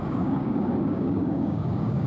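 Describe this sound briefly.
Eurofighter Typhoon jet engines running as the fighter taxis past, a steady, loud low rumble.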